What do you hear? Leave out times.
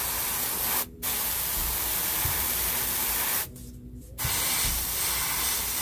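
Airbrush spraying paint.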